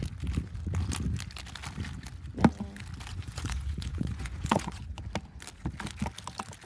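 Irregular knocks and thumps over a low rumble, the sharpest knock about two and a half seconds in and another about four and a half seconds in.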